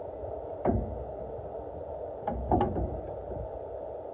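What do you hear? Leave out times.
A few sharp plastic knocks and clunks as a pickup's tail-light housing is worked and popped free of its mounting clips, over a steady hum.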